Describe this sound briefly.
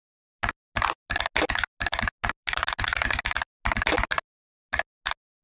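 Typing on a computer keyboard: quick runs of key clicks in bursts, with dead silence between them.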